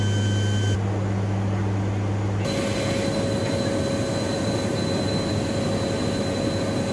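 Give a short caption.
Loud steady drone of the KC-130J's four turboprop engines and propellers heard inside the cargo hold, with a strong low hum and a thin high whine; the mix changes abruptly a few times.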